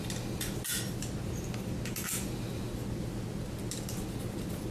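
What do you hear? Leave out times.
Small clicks and taps of carbon-fibre frame parts, screws and a standoff being handled and fitted together by hand.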